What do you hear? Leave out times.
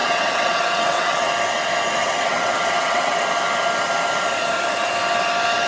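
Handheld hair dryer running steadily, blowing air over a wet corgi puppy's coat: a constant rush of air with a steady whine from the motor.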